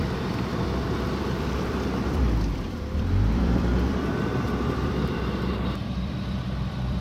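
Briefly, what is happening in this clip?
Komatsu D31P bulldozer's diesel engine running steadily under load.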